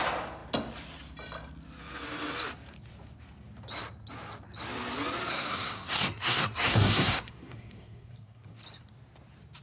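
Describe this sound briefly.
Metalworking on galvanized steel conduit.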